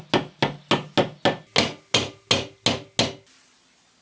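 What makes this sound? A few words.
hammer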